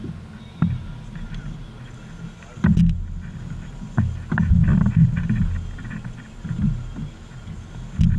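Scattered knocks and clunks on an aluminum fishing boat as the crew moves about and handles gear, over a low uneven rumble; the loudest knocks come about two and a half seconds in and near the end.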